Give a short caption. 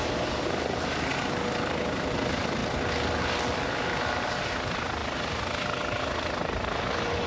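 Airbus EC135 twin-turbine helicopter with a Fenestron tail rotor running at flight power as it lifts off, hovers low and moves away. Steady rotor and engine noise with a constant high turbine whine.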